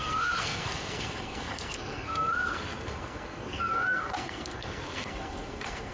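A bird repeats a short whistled note that rises and drops back, three times about two seconds apart. Under it are leaves rustling and a few sharp snaps as eggplants are picked by hand.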